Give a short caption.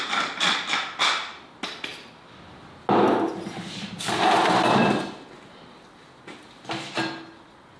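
Hand pepper mill grinding.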